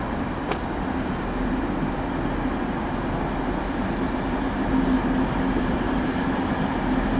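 Two coupled DB class 442 Talent 2 electric multiple units rolling slowly past: a steady rumble with a low hum, and a couple of faint clicks.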